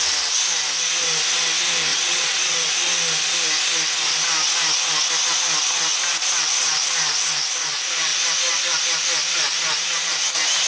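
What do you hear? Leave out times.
Angle grinder with a power carving disc cutting into a wooden kayak seat blank: a steady motor whine over the rasp of the disc chewing wood.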